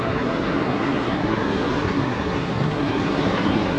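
Steady wind noise rushing over the microphone, with road traffic running beneath it.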